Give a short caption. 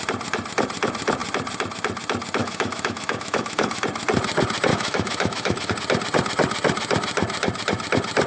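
Yanmar NK2 single-cylinder diesel stationary engine idling steadily, each firing stroke a sharp knocking 'kan' in an even beat.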